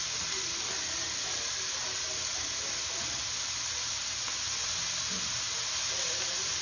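Diced vegetables sizzling steadily in hot olive oil in a pan.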